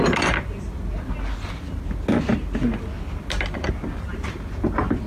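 A short burst of clatter at the start, then a few scattered sharp clicks and light knocks of small tools and metal parts being handled on a workbench.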